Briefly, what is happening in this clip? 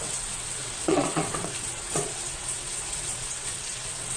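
Ginger sizzling in hot oil in a wok while a small metal ladle scrapes and clicks against the pan.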